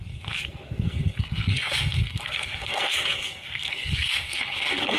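Shallow muddy water splashing and sloshing as a mesh fishing net is dragged through it and lifted out, water pouring from the mesh in a run of irregular splashes.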